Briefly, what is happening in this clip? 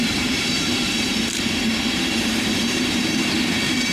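Passenger coaches of a night train rolling slowly past, a steady rumble of wheels on rails.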